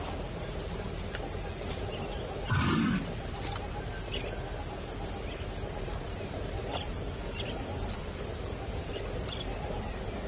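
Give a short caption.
Steady high-pitched insect chorus.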